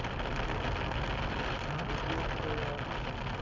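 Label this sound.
car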